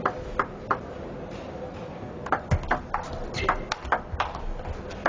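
Table tennis ball being struck back and forth in a rally, sharp separate ticks as it hits the bats and bounces on the table. There are a few spaced ticks in the first second, then a quicker run of them from about halfway through.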